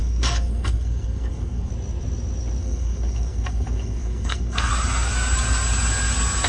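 A cordless drill/driver backing out a small screw from a sheet-metal frame: a few light clicks of the bit being set, then the motor runs as a steady whine for about two seconds near the end and stops.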